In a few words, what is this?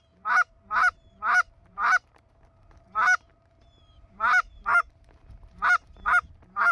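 goose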